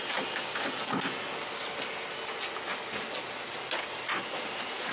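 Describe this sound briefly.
Hedge cutting.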